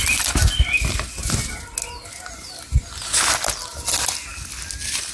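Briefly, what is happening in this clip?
Dry tinder being torn apart and crumpled by hand, in short crinkling, tearing bursts.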